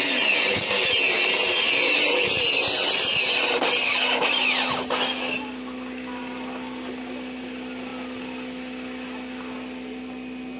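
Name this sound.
wood sanding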